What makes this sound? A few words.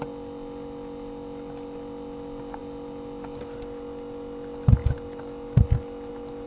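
computer keyboard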